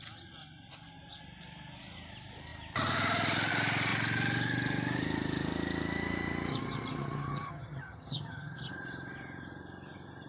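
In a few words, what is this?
rooster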